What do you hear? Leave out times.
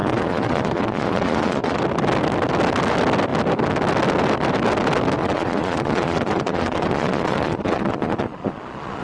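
Road and wind noise of a car travelling at motorway speed, heard from inside the car.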